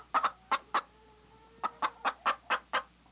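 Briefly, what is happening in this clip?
Domestic chicken clucking.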